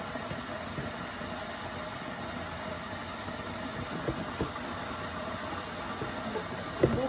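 A cake box being handled and opened, giving a few light clicks and a sharper knock near the end over a steady background hum.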